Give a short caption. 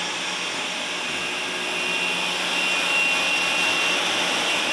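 Turbofan engines of a twin rear-engined business jet taxiing past at low power: a steady hiss and whine.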